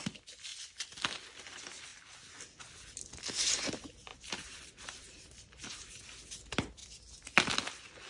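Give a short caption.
Bare hands crushing and crumbling dyed, pasted gym chalk blocks into loose chalk powder: irregular dry crunches and crackles with soft powdery rustling between, a few crunches louder than the rest.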